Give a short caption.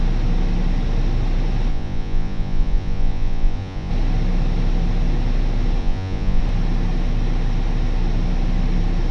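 Volvo B9TL double-decker bus's six-cylinder diesel engine heard from inside the passenger saloon: a steady idle.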